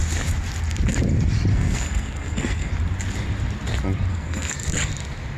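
Wind buffeting the microphone, a steady low rumble, with a louder rough patch about a second in and a few clicks of camera handling.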